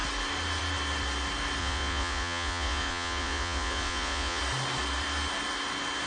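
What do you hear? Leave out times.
Electric pressure washer motor starting up and running steadily with a constant whine.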